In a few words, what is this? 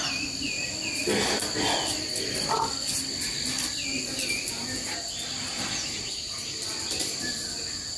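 insects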